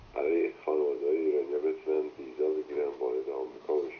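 A caller speaking over a telephone line.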